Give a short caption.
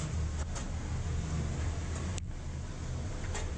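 Steady low rumble and rush of a waterfall heard from inside a rock tunnel behind it.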